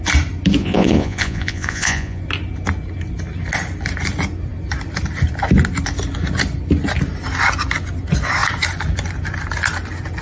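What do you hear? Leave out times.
Irregular small clicks, scrapes and taps of a Phillips screwdriver working screws out of an electric scooter's plastic display housing, mixed with hands handling the plastic parts and wiring.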